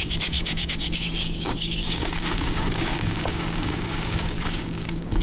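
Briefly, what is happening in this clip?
Hands crushing and crumbling pressed blocks of reformed gym chalk into loose powder, with dry crackling and crumbling throughout.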